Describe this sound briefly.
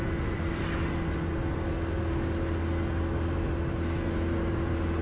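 Vehicle engine running at a steady speed with a constant low hum, along with tyre and wind noise, heard from aboard the moving vehicle.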